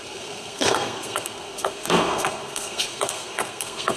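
Table tennis ball clicking off the bats and the table in a rally: sharp single clicks, a few spread out at first, then coming faster, two or three a second, near the end.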